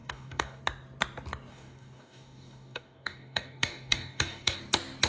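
Hammer taps on a brass drift, driving an adjustable pushrod guide plate sideways on a big-block Chevy cylinder head to centre the pushrod under the roller rocker tip. There are a handful of separate taps, then a quicker, louder run of about ten, roughly three a second, each with a short metallic ring.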